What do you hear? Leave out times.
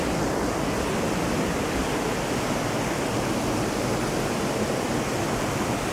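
Middle Falls of the Gooseberry River, heard up close: water pouring over the cliff edge in a steady, unbroken rush.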